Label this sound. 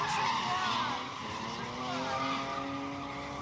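car engine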